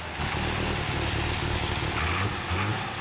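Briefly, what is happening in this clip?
Diesel super stock pulling tractor's engine running loud.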